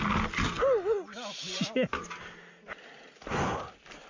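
A man's wordless groans of effort and hard breathing on the bike: a few short rising-and-falling groans in the first half, the loudest about two seconds in, then a heavy breath out near the end.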